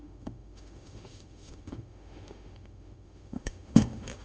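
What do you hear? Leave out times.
Scattered light clicks and taps of hands working parts on a padded workbench while a plastic wire tie is fitted around a shock absorber's protective dust boot.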